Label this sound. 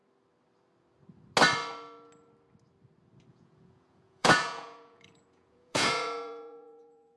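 gunshot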